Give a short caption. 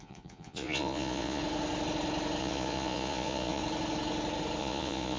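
A two-cylinder engine converted from a York car air-conditioning compressor, running on compressed air: first fast and steady with an even hum.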